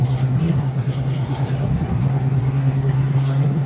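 Steady running noise heard from inside an E5 series Shinkansen car: a constant low hum over the rumble of wheels on rail.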